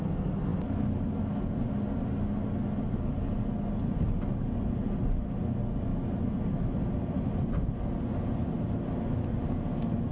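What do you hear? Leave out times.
Vehicle engine and road noise heard from inside the cabin while driving at a steady speed, the engine note shifting a little now and then.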